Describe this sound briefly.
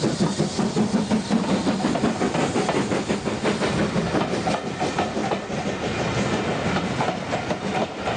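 BR Standard Class 4 2-6-4 tank locomotive 80097 working a train: rapid, steady exhaust beats with steam hiss, and coaches clattering over the rail joints.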